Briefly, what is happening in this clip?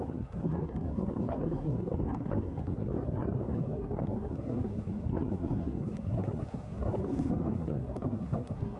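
Harnessed sled dogs yelping and barking excitedly, many high calls overlapping.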